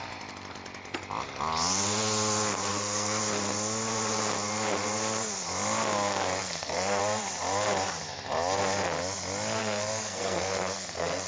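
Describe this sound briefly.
Stihl curved-shaft string trimmer's small petrol engine cutting grass.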